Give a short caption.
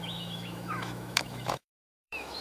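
Rural outdoor ambience: small birds chirping over a low steady hum.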